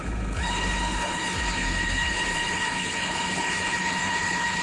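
Bosch GO Gen 2 cordless screwdriver's small 3.6 V motor driving a screw, starting about half a second in and running with a steady, even whine.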